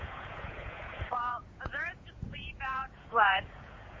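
Steady hiss of an open telephone-quality line, then from about a second and a half in a voice speaking over it, thin and cut off in the highs.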